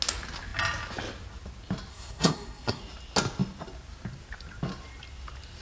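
Scattered sharp clicks and light knocks of plastic parts being handled as the air-cleaner cover and filter are pulled off a Honda GC160 small engine, the loudest clicks coming in a cluster midway through.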